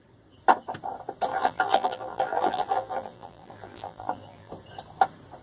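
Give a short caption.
A Swiss Army knife's screwdriver blade working the screw of a metal hose clamp: irregular small clicks and scrapes of metal on metal, in two busier spells.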